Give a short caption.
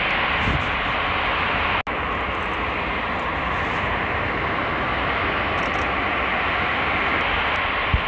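Airbus A380 jet engines running steadily as the four-engined airliner taxis, an even, dense jet rumble and hiss.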